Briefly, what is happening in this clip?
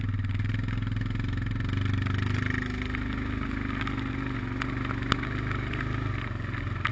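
ATV engine running under way as the quad rides through shallow floodwater, with water splashing and spraying around the machine and many small clicks and knocks.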